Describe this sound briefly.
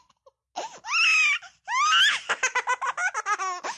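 High-pitched laughing in several fits with short breaks between them, each fit a quick run of pulses whose pitch slides up and down.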